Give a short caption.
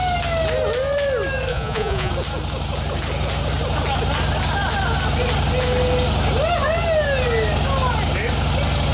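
Harley-Davidson V-twin motorcycle engine idling steadily throughout, with voices calling out over it now and then.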